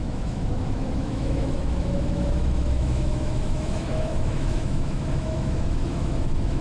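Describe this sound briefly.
Scania P250 truck's diesel engine running, heard from inside the cab while driving, with tyre noise from the wet road.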